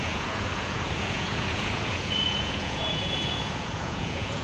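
Steady road traffic noise in a jam, with two short high beeps a little past the middle, the second a bit longer.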